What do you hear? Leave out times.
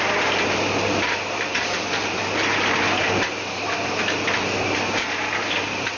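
Rotary bottle-feeding turntable of a liquid filling machine running with a steady motor hum, and frequent light, irregular clinks of small glass bottles knocking together and against the guides as they are fed onto the conveyor.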